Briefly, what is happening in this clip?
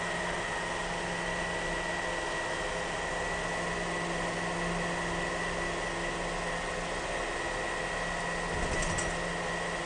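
Tatra 805 military truck's air-cooled V8 petrol engine running steadily while cruising at about 50 km/h, heard from inside the cab, with a steady high whine over the engine note.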